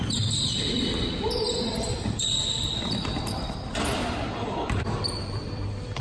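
Basketball bouncing on a hardwood gym floor, a few sharp bounces, with many short high squeaks of sneakers on the court.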